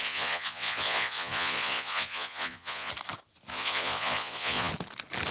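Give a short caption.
Crumpled glossy paper flyers used as parcel packing being rustled and scrunched by hand.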